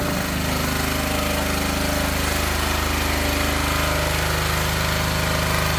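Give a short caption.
Heavy-duty enclosed generator set of a mobile lighting tower, its engine running steadily under a four-lamp load.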